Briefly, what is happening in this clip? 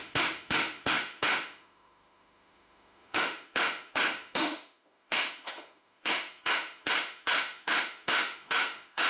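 Metal hammer striking the rear sprocket hub of a 1973 Honda CL350 clamped in a steel bench vise, to drive out two broken, seized studs.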